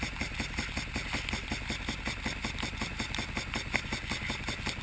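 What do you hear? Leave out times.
Lawn sprinkler spraying with a fast, even pulsing, water spattering onto the camera.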